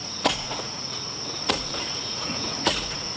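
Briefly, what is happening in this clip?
Steady high-pitched insect drone.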